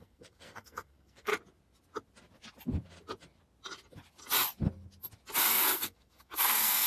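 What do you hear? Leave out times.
Hand-tool and parts-handling noises from work on a small ATV engine: scattered light clicks and knocks.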